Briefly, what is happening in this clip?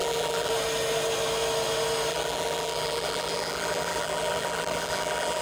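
Handheld hair dryer blowing steadily, with a whine in its motor noise.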